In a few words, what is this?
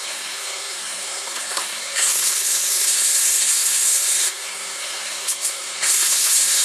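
welder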